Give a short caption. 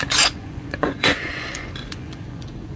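Clear plastic fountain pen being tapped and handled over a paper journal to spatter ink: a run of light clicks and taps.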